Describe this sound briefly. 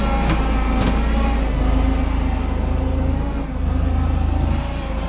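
Homemade compact wheel loader's engine running steadily with a constant whine over a low rumble, growing quieter as the machine drives away.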